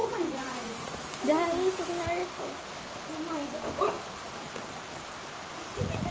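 Heavy tropical-storm rain falling in a steady hiss, with a voice speaking quietly in short phrases over it.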